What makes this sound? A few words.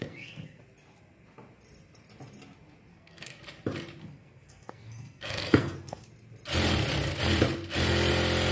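sewing machine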